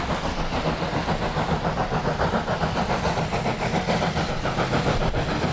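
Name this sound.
steam train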